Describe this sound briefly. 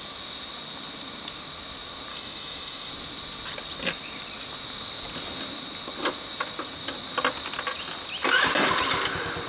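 Steady high drone of insects in the trees.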